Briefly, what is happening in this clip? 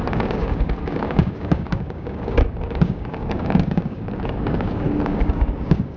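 Aerial fireworks shells bursting in rapid succession.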